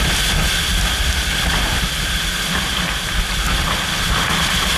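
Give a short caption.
Strong gusting wind and rain from an approaching hurricane, the wind buffeting the microphone with a low rumble.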